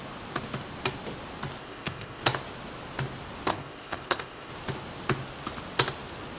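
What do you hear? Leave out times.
Typing on a Lenovo IdeaPad 3 laptop keyboard.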